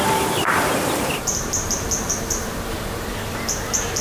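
A single sharp click, then faint, short, high chirps repeating about four or five times a second in two runs: background chirping of a small animal.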